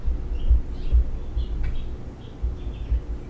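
Stylus drawing on a tablet: a string of dull low knocks from the pen strokes, with short faint high squeaks of the pen tip on the screen.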